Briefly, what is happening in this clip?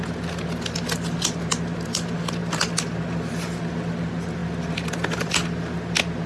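Hands pressing a strip of black gaffer's tape into a book's gutter and handling its painted pages: scattered soft clicks, taps and rustles.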